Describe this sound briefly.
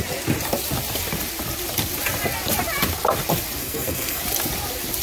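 Footsteps climbing wooden stair treads, with scattered knocks and a steady low rumble on a handheld microphone.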